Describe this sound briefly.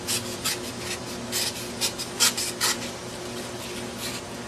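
A very sharp 1095 high-carbon steel Scout Dagger slicing through a sheet of paper held in the air. It makes short, crisp scratching cuts in spaced spurts.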